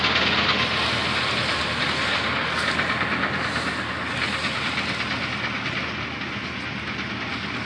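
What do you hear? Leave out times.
Tractor engine running steadily under a loud mechanical clatter from its mounted wheat reaper.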